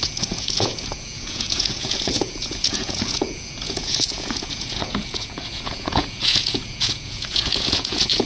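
Fingers rubbing, tapping and scraping on a cardboard smartphone box as its lid is worked open. The sound is a run of irregular small scrapes, clicks and rustles.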